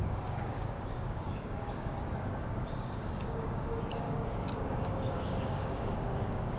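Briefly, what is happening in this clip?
Small hardware being handled: a few faint clicks of a screw, washer and metal hinge being fitted by hand to a plywood pedal, over a low steady hum.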